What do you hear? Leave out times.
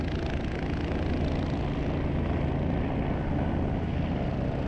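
An engine running steadily, a continuous low droning hum.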